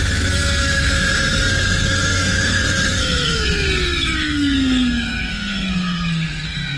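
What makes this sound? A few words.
turbine engine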